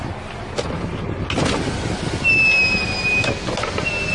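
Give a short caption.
Kia K3's electric side-mirror motor whining in two short runs.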